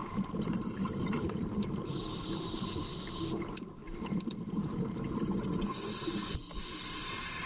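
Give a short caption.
Scuba diver breathing through a regulator underwater.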